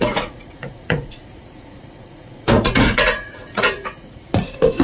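Cookware clinking and knocking on a stainless steel pot: a wooden spoon stirring, then a glass lid being handled and set on. A few light knocks come first, then louder ringing clinks in two clusters, in the middle and near the end.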